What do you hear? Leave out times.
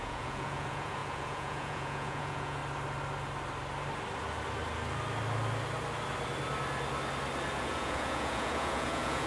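JR KiHa 47 diesel railcars idling.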